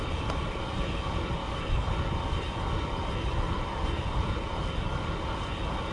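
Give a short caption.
Mountain bike rolling fast down a paved lane: wind rushing over the helmet-mounted camera's microphone, with the steady hum of tyres on asphalt.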